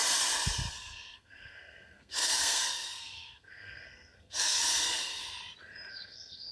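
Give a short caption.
Breaths blown by mouth into the valve of a vinyl inflatable swim ring.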